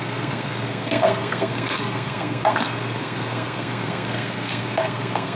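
A quiet room with a few faint, short knocks and rustles as a baby handles and mouths a hard plastic toy.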